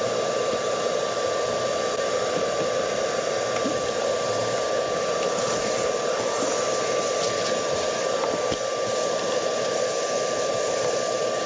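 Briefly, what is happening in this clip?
Vacuum motor running steadily, a continuous rushing drone with a high steady whine over it, as its hose cleans the floor mat of a semi truck cab.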